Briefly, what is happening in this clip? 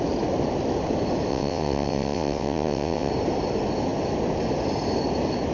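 River rapids pouring over a weir close to the microphone, a loud, steady rushing roar of white water.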